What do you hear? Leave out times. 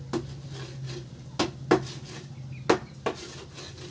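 Hand-operated steel hollow-block mold being worked on concrete mix: a series of irregular sharp metallic knocks, several in close pairs, over a faint steady low hum.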